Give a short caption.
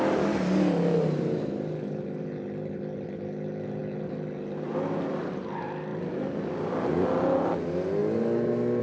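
1970 Ford Capri Perana's V8 engine driven hard through a sprint course, its pitch repeatedly rising under acceleration and dropping through gear changes and braking.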